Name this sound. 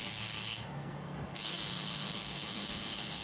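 tattoo machine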